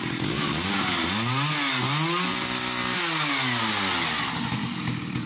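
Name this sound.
chainsaw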